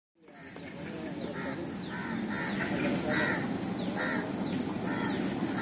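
A bird calling over and over, a short downward-sliding note about twice a second, over a steady low rumble; the sound fades in from silence under half a second in.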